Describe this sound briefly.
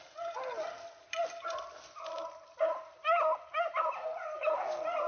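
A pack of hounds in full cry: several dogs baying and barking at once, long drawn-out bawls mixed with quick chopping barks, the sound of a pack running hot on the trail of moving quarry.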